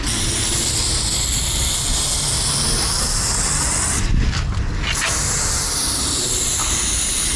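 Aerosol spray paint can hissing in long, steady sprays against a wall. The spray stops briefly a little past halfway, with a knock and a click, then starts again.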